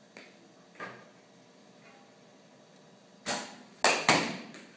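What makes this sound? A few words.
baseball bat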